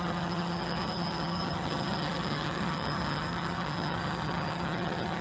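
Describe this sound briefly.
Hubsan quadcopter's motors and propellers running at a steady pitch in flight, a continuous whirring hum with a strong low tone and many higher overtones, picked up close by the drone's own onboard camera.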